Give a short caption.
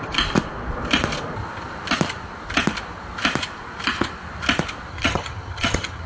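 Suppressed ST-23 gas-powered airsoft pistol firing a string of quiet, sharp clicking shots.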